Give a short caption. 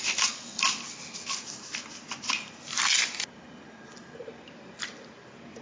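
A metal potato masher and a wooden spoon knocking and scraping against a glass mixing bowl as cooked sweet potato is mashed and stirred.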